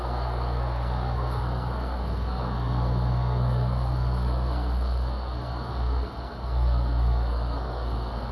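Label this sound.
hum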